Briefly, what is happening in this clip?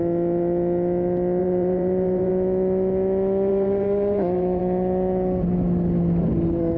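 Yamaha MT-09's three-cylinder engine through a Yoshimura R55 slip-on exhaust, heard while riding at part throttle. The engine note holds or creeps upward.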